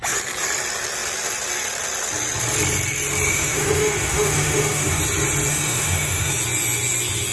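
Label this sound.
angle grinder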